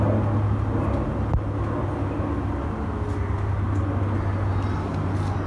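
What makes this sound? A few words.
background noise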